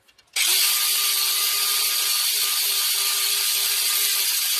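Corded angle grinder with a wire cup brush switched on about half a second in, then running with a steady whine and a loud scouring hiss as it brushes a steel channel clean for welding.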